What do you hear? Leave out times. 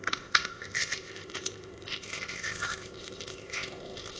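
Crisp fried puri shells crushed by hand into a steel bowl of mashed potato filling. First come scattered sharp cracks.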